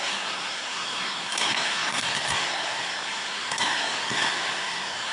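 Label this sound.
computer mouse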